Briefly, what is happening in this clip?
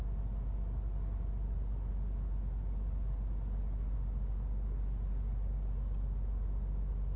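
MAN TGX 18.510 semi-truck driving at road speed: a steady low drone of engine and road noise with a faint steady whine.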